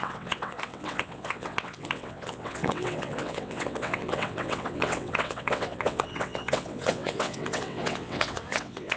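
A crowd clapping in scattered, irregular claps, with people talking underneath.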